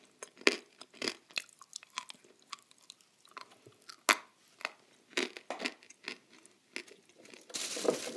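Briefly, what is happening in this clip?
Close-up chewing and crunching of dry white edible clay: sharp crackling bites.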